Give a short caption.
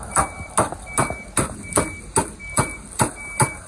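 Inside a car.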